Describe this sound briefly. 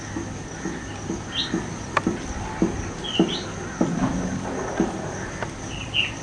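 A steady high-pitched insect drone.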